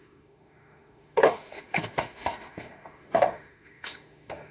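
A spoon clinking and tapping against a stainless steel bowl while turmeric powder is added to the flour: half a dozen short, separate metallic knocks after about a second of quiet.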